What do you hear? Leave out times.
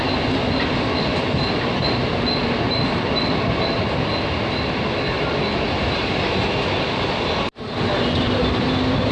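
Mumbai suburban local train (electric multiple unit) running along a station platform, heard from its open doorway: a steady loud rumble of wheels and running gear.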